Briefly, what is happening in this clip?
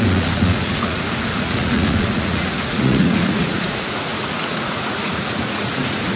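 Steady rain hiss.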